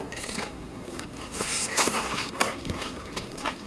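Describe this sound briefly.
Close-up bites and chewing of crunchy food.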